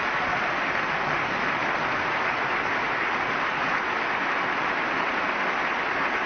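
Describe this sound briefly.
Sustained applause from a large audience, steady and unbroken, responding to a line in a speech.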